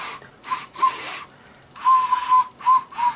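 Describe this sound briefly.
A small plastic whistle blown through the nose.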